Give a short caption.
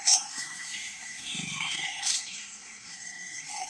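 Several forest birds calling together.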